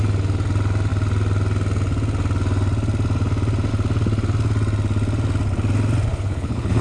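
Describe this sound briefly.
Honda 400-class sport quad's single-cylinder four-stroke engine running steadily at low revs.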